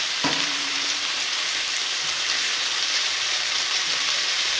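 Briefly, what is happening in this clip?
Sliced onions and spring-onion stalks sizzling in a little mustard oil in a nonstick wok. A wooden spatula stirs and knocks against the pan now and then.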